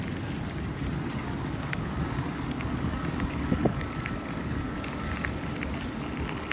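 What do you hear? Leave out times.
Wind buffeting the microphone of a camera carried on a moving bicycle, a steady low rumble, with scattered light clicks and rattles from the ride.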